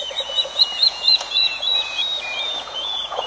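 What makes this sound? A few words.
elephant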